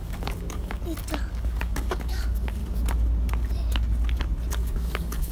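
Footsteps of several people walking on brick paving, an irregular patter of short clicks, over a low steady rumble.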